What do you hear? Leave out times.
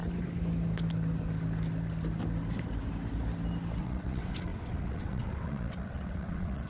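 A car engine idling with a steady hum, with scattered small clicks over it.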